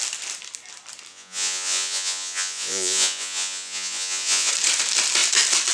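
Clear plastic bag crinkling as hands work a camera lens out of it. The crackling starts about one and a half seconds in, runs dense and irregular, and is loudest near the end.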